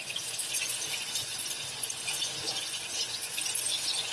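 Water running from a kitchen faucet into a stainless steel sink as soapy hands are rinsed under the stream: a steady splashing hiss with small flickers as the hands move through the water.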